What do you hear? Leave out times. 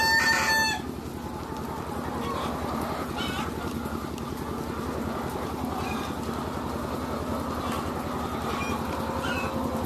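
Flock of caged laying hens: a steady din of many chickens clucking and calling.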